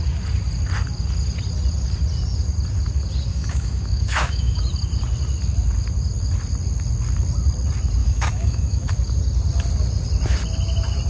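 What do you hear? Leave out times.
Rural ambience of insects droning steadily at a high pitch, with birds calling.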